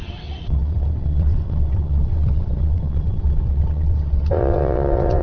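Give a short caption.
Low rumble of a car driving, heard from inside its cabin.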